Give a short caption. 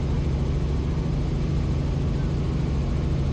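Helicopter in flight: a steady, loud drone of engine and rotor, with a constant low hum under an even rush of noise.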